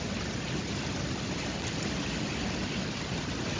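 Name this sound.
rain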